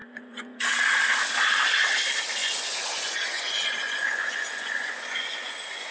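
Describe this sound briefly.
Steam cleaner's single-hole nozzle blasting a jet of steam.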